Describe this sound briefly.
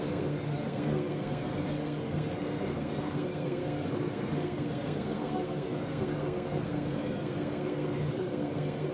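Steady drone of paint-workshop machinery: a constant hum with several fixed tones under an even rushing hiss, unchanging throughout.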